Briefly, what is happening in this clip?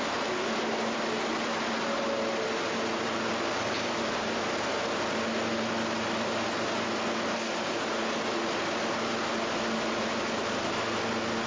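R160 subway train standing at the platform with a steady electrical hum.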